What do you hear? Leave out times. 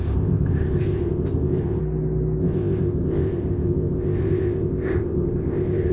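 Steady electrical hum of a refrigerated drink vending machine's cooling compressor and fans, with faint scattered clicks and rustles over it.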